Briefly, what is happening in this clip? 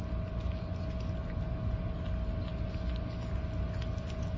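Cats chewing and lapping wet cat food and dry kibble, faint small clicks and smacks, over a steady low rumble with a constant hum.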